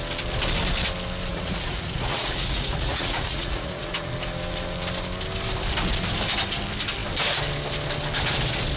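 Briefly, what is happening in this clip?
Rally car's engine, heard from inside the cabin, revving hard on a gravel stage, its pitch climbing and dropping several times through gear changes. Gravel spray from the tyres rattles against the underbody throughout.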